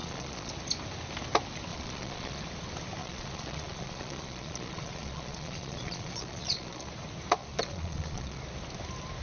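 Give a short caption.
Wind rumbling on the microphone.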